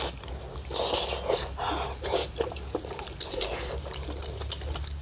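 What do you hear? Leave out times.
Close-miked eating of pork knuckle: irregular wet bites, smacks and chewing of the skin and meat. A steady low hum sits underneath.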